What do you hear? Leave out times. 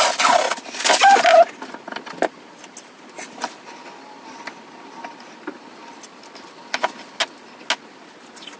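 A scraper working soaked old wallpaper off a wall, with the paper tearing away. Scattered taps and short scrapes run throughout.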